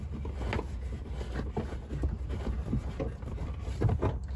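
Twin-core electrical cable being pulled by hand through a drilled hole in a plastic trim panel, rubbing and knocking against the plastic in short irregular clicks, with a sharp click about a second in and a cluster of knocks near the end.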